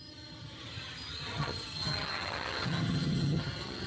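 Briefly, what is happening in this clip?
Outrage Fusion 50 electric RC helicopter in flight, its motor and rotor whine sweeping in pitch and loudness as it passes close.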